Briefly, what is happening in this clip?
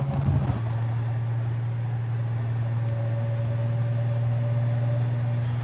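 2019 Honda Gold Wing Tour DCT's flat-six engine running at a steady cruise, a constant low drone under wind and road noise.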